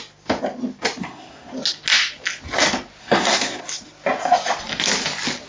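Clear plastic packaging film and tape being peeled off a new inkjet printer's casing and crumpled in the hand, in irregular crinkling rustles.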